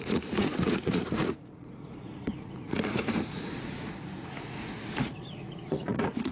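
A folding knife slitting the packing tape along the seam of a cardboard box: one long rasping slice from about two and a half seconds in to about five and a half. Before and after it, crackling and clicks of the tape and cardboard being handled.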